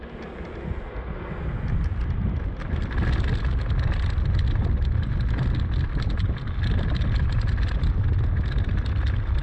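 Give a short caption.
Wind buffeting the microphone over a low rumble.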